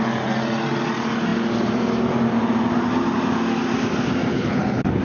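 Several speedway stock car engines running hard together as the cars race around a dirt oval, a loud, steady blend of engine notes. It cuts out for an instant about five seconds in.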